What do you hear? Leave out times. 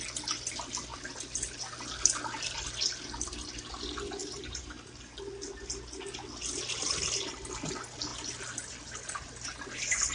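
Aquarium aeration: air bubbles rising and breaking at the water surface, heard as a steady trickle with many small pops and drips.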